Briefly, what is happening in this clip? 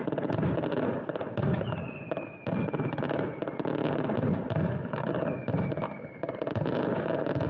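Aerial fireworks display: a dense, continuous run of shell bursts and crackling.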